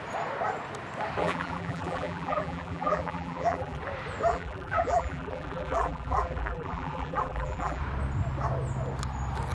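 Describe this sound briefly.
Dogs barking, yipping and whining in a continuous stream of short calls.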